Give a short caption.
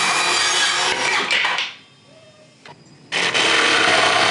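Ingco 20V cordless jigsaw cutting a wooden strip, in three spells.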